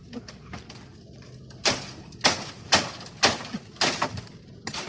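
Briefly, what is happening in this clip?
Dry bamboo twigs and leaves rustling and snapping as someone pushes and climbs into a bamboo clump.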